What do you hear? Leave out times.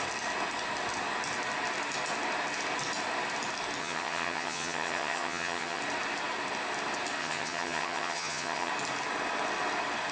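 DC TIG welding arc burning steadily at about 118 amps on a brass-to-stainless steel butt joint, an even hiss, as brass TIG filler wire is fed in by hand.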